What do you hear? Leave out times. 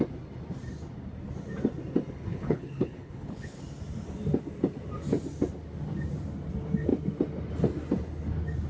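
High Speed Train (InterCity 125) pulling out: its Mark 3 coaches roll past with a steady run of wheel clicks over the rail joints, over the low drone of the Class 43 diesel power cars.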